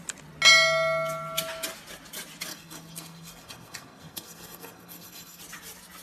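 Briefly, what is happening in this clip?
Knife scraping and slicing through a large fish on a plastic cutting board.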